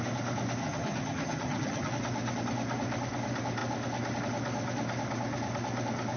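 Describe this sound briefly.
Jenny hot-water pressure washer running: its pump unit gives a steady hum under the hiss of the water jet spraying onto pavement.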